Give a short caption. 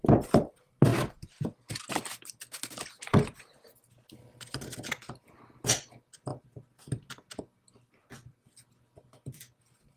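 Hand tools and metal parts of a cast-iron belt lacer knocking, clanking and scraping during disassembly on a wooden workbench: an irregular series of sharp knocks.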